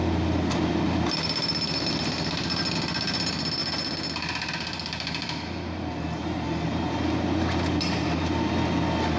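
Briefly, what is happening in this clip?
Hydraulic breaker on a Bobcat MT52 walk-behind mini track loader hammering concrete in a rapid, continuous pounding.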